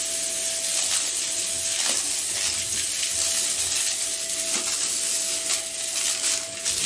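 Shark upright vacuum cleaner running on carpet, a steady motor whine under a rush of airflow, with small hard debris clicking and rattling as it is sucked up.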